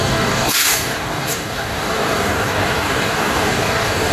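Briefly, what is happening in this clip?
A stopped vehicle's engine idling steadily, heard from inside the cab.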